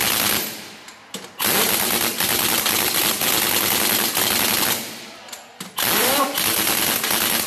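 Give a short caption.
Pneumatic impact wrench rattling on a truck's wheel nuts, in about six long bursts with short pauses between.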